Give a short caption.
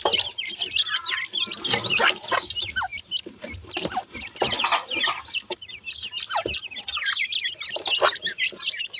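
Grey francolin chicks cheeping: many short, high calls in quick succession that carry on throughout, with scattered rustles and taps of loose soil.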